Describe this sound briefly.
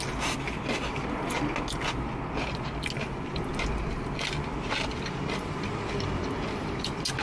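Close-up eating sounds: crunching bites into breaded fried chicken wings and chewing.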